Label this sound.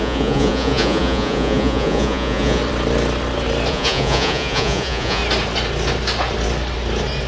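vehicle engine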